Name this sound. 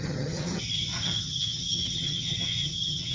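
insects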